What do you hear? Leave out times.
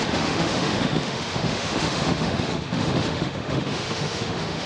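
Loud, steady wind rush buffeting an action camera's microphone while riding an electric fat bike along the road.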